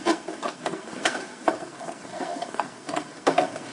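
Light, irregular clicks and taps of hard plastic as an AquaClear 110 hang-on-back aquarium filter and its in-tank media basket are handled.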